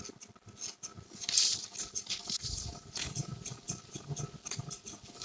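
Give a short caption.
Hair-cutting scissors snipping through a held section of a mannequin's long hair: a faint, quick series of short sharp snips.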